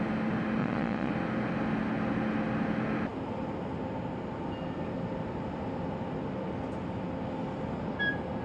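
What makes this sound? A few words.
machinery hum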